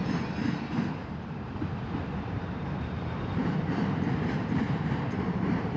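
Freight train cars rolling slowly past close by, a steady loud rumble and rattle of wheels on the rails.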